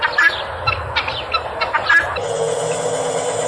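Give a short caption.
Farmyard poultry clucking and calling in a quick run of short, repeated calls.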